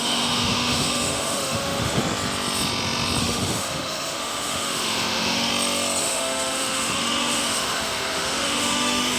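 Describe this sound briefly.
Brush cutter running and cutting through tall para grass.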